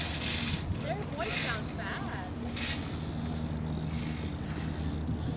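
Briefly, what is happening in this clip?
Motorboat engine running at a low, steady idle over water slapping the hull and wind on the microphone.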